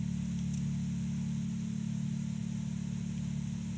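Fodera Monarch Standard P electric bass through an amp, left ringing with no hands on the strings. The low tone holds steady and fades only slightly, showing the bass's long sustain.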